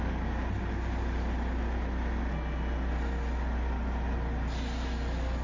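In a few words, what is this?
diesel locomotive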